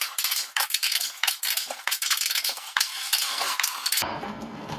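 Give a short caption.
PTFE thread tape crackling as it is pulled off the reel and wound onto a radiator valve tail.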